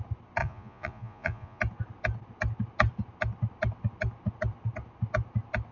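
A steady run of sharp clicks from a computer mouse or keyboard, about two or three a second, coming a little faster in the second half, as CAD features are deleted one after another.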